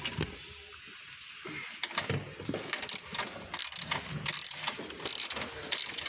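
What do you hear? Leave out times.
Irregular metallic clicks and clinks of bolts and an aluminium mounting bracket being handled and fitted while a running board is bolted on, with soft knocks in between.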